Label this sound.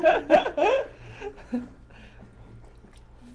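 laughter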